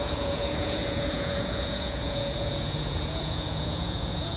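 A chorus of cicadas in the trees: a steady, high-pitched drone with a slight pulsing, over a low rumble.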